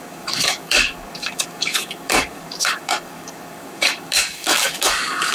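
A stack of glossy trading cards being flipped through by hand, one card at a time: about ten short, irregular clicks and slides of card stock snapping against card stock.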